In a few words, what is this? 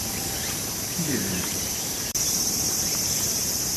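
insects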